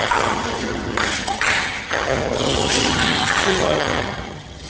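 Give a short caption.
Table tennis ball clicking back and forth between rubber bats and the table in quick rallies, with short breaks between points. The hits echo in a large hall.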